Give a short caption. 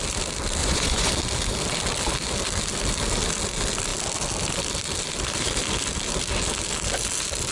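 Crunching of crisp fried chicken being chewed, over a steady crackling hiss.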